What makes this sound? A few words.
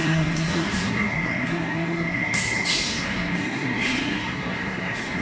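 factory machinery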